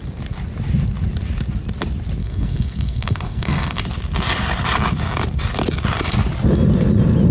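Knife shaving thin curls off a frozen whole fish: a run of dry scrapes and crackles, with a sharp click about six seconds in.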